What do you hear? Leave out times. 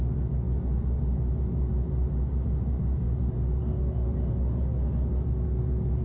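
Bombardier Dash 8-Q200's Pratt & Whitney PW123 turboprop engines and propellers droning steadily, heard inside the cabin beside the wing: a loud, deep, even hum.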